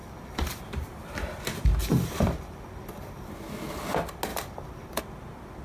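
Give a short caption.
A metal knife blade slicing down through a block of kinetic sand, several cuts: a soft grainy hiss as the blade sinks in, ending in a sharp click as it meets the hard surface beneath. Lighter taps and a few dull bumps fall between the cuts.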